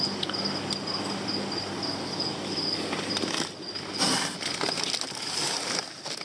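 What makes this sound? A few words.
plastic bag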